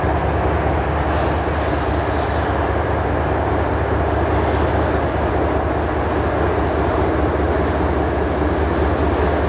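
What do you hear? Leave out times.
Three GE ES44 diesel-electric freight locomotives, with V12 engines, approach under power with a steady low diesel rumble and rail noise.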